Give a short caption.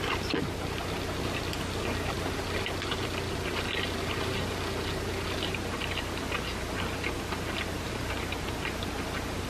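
Close-up crunching and chewing of crisp breaded fried chicken tenders.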